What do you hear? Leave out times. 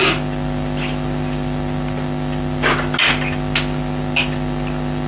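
Steady low electrical hum holding two constant tones, with a few scattered clicks, knocks and a brief rustle as objects are moved and handled.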